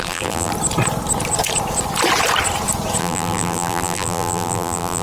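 Legs sloshing and splashing in a shallow pool of muddy water, in scattered short splashes, with a louder splash about two seconds in.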